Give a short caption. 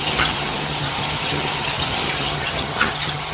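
Water running from a tap into a sink, steady, with a few small splashes as hands are rinsed under it.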